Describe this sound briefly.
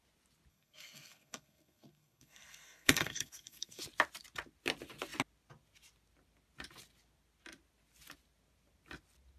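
Clicks, taps and clinks of small metal fittings and hand tools as a vintage Kismet double-barrel foot pump is reassembled: a nut fitted to its steel frame and bolts turned with a screwdriver. The handling comes in scattered knocks, with two longer runs of denser clatter.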